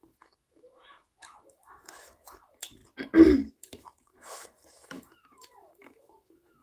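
Close-miked mukbang eating sounds: a person chewing chicken curry, with small wet clicks and smacks of the mouth. There is one louder, fuller mouth sound about three and a half seconds in.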